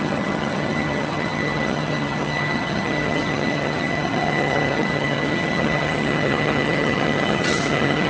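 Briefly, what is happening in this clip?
Southern Class 377 electric multiple unit pulling away from the platform: its traction motors whine, rising slowly in pitch as it gathers speed, over wheel-and-rail rumble and a steady high whistle. The sound builds to a peak.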